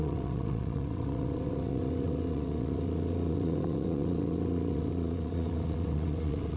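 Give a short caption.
Harley-Davidson V-Rod's liquid-cooled V-twin running loud through baffle-less TAB slash-cut mufflers.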